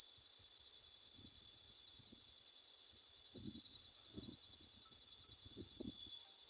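A steady, high-pitched insect drone from the surrounding forest, holding one pitch without a break. A few soft, low knocks come and go underneath it.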